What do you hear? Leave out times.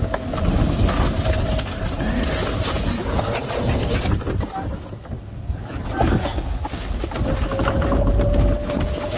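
Golf cart driving over a rough wooded trail: continuous rumbling and irregular jolts and rattles of the cart over roots and pine needles, with a faint steady whine from the drive that wavers slightly.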